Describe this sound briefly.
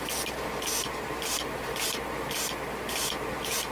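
Airbrush being fired in short quick spurts of air as the trigger is tripped rapidly to spatter paint.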